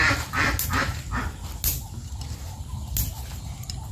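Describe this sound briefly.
Bamboo being split and broken into thin slivers by hand: a string of sharp cracks and snaps.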